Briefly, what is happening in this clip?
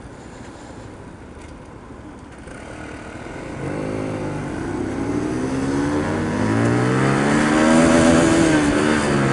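Motorcycle engine heard from the rider's seat over wind noise.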